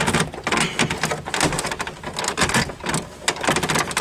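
Irregular clicks, knocks and rattles of plastic and metal as a car radio is pushed and pried out of a dashboard opening, its top tabs and metal retaining clips releasing.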